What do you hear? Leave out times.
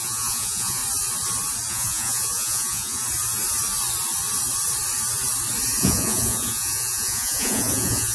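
Small handheld rotary grinder running steadily with a hissing grind as it dresses the steel blade of an electric pruning shear, taking off the edge that has rolled over and been chewed by branches.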